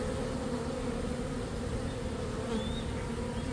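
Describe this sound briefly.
A honey bee swarm of about ten pounds humming steadily, the clustered bees freshly dropped onto the top bars of a hive box.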